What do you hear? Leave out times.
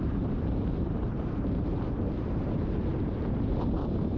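Steady wind buffeting on the microphone and road rumble from a car driving along a city boulevard.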